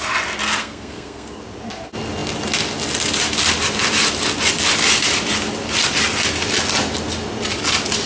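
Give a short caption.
A kitchen knife sawing through a butter-toasted sandwich on a wooden chopping board, the crisp crust crunching under the blade in quick, irregular strokes.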